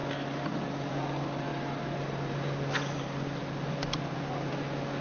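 Steady hum of workshop machinery, with metal shock absorber parts clicking against a hanging rack as they are hooked on by hand: one click about two and a half seconds in and two sharp clicks close together near the end.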